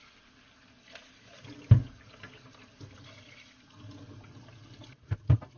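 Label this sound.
vacuum cleaner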